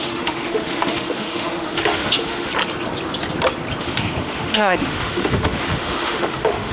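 Wind on the microphone over a steady outdoor noise with a faint steady hum, and small scattered clicks and rustles as a green mesh fish trap is shaken out over an aluminium basin.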